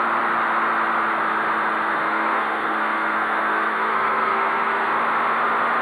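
Honda CBX 250 Twister's single-cylinder four-stroke engine running steadily at high speed, near 120 km/h, under a constant rush of wind noise.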